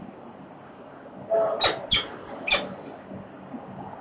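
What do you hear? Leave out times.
Peregrine falcon chicks begging with short, squeaky calls while being fed.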